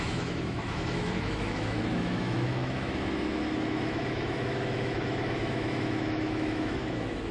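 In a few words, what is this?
car engine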